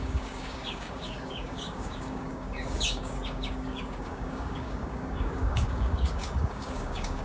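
Small wild birds chirping in short scattered notes, thickest in the first half, with a few sharp clicks, the loudest about five and a half seconds in.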